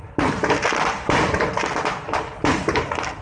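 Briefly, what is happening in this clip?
Fireworks going off: a dozen or so sharp bangs at irregular intervals, with crackling between them, as rockets rise on sparkling trails and burst overhead.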